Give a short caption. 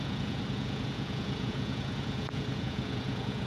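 Steady low engine hum on a ferry's car deck.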